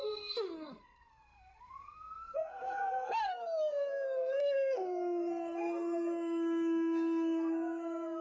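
Dogs howling, more than one voice overlapping in long, gliding howls. There is a brief lull about a second in, and one dog holds a steady low note through the second half.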